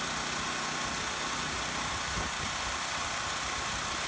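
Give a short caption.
Small portable gas generator's engine running steadily, powering the pump that fills the siphon pipe.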